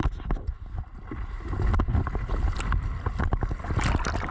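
Seawater splashing and rushing right at the microphone while riding a small wave, with a constant low buffeting rumble and many sharp, irregular splashes.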